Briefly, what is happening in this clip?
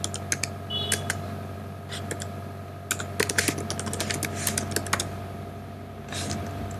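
Typing on a computer keyboard.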